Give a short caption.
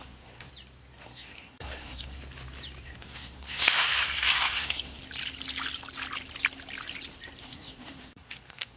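Raw fish bones handled and laid out on a steel tray.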